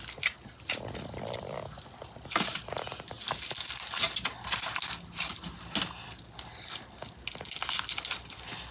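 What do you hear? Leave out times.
Clear slime packed with blue and purple beads being stretched and squished by hand.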